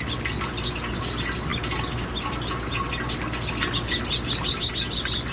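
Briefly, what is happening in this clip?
Water from a garden bird-bath fountain trickling steadily.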